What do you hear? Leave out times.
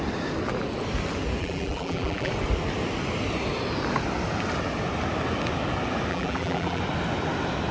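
Steady rush of water from the creek and falls in the ravine below, with a few faint clicks.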